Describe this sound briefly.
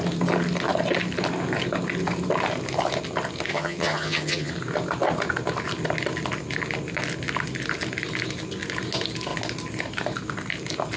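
A red bar of soap being lathered between wet hands: wet squelching and crackling of thick foam.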